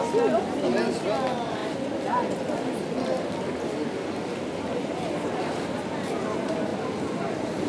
Antwerpen, Belgique - The Meir street ambiance, piano player
Into the commercial street called Meir, on a colorful saturday afternoon, people walking quietly. A piano player, called Toby Jacobs. He's speaking to people while playing !